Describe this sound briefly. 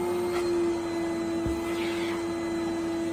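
Henry canister vacuum cleaner running with a steady motor whine while its floor tool is pushed back and forth over a thick rug, with irregular brushing and bumping from the head.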